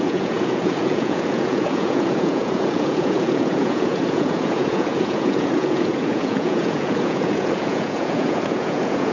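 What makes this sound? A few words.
creek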